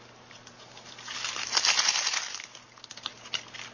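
Plastic wrapping crinkling as it is handled, loudest for a second or so in the middle, followed by a few light clicks and rustles.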